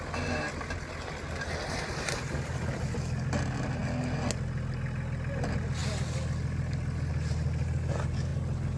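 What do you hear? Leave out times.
Nissan Patrol Y60 off-roader crawling over a steep dirt bank.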